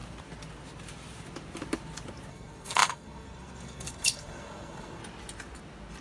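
Metal parts clinking and knocking against a plastic tub as they are set into it: a few light clicks, then a sharp clack about three seconds in and another about a second later.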